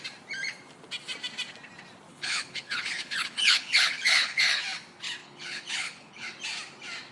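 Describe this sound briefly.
Budgerigar chattering in bursts of rapid, scratchy chirps.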